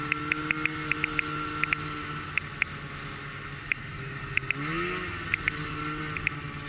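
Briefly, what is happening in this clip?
Snowmobile engine running under changing throttle, its pitch rising and falling several times as the sled speeds up and backs off.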